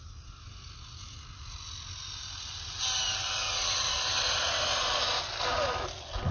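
Arrma Typhon 6S RC car's brushless electric motor and drivetrain whining at full throttle on a top-speed run of about 128 mph. The high-pitched whine builds as the car approaches, then drops sharply in pitch as it shoots past about five and a half seconds in, followed by a brief low rumble.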